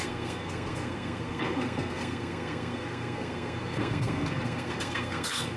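A steady low appliance-like hum with a few light knocks and clatters from kitchen items being handled, the loudest about four seconds in, and a short rustle near the end.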